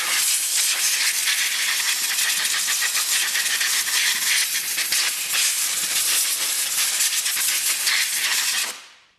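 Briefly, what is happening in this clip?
Compressed-air blow gun blasting dust off the top of a car engine.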